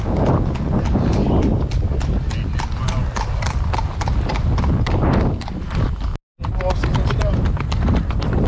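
Horses' hooves clip-clopping on a paved road at a walk: a quick run of sharp strikes from several horses over a low rumble. The sound cuts out for a moment about six seconds in.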